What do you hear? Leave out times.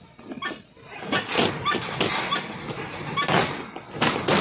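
White-bellied sea eagles giving short, repeated calls while grabbing at meat, with loud bursts of wing flapping and scuffling.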